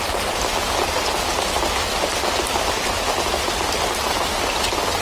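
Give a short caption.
Steady rain falling on a window, a constant hiss dotted with many small drop ticks.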